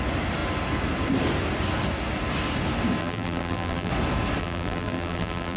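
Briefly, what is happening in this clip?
Automated ultrasonic welding machine running in its production cell: a steady machine hiss with faint steady tones and a few soft clicks.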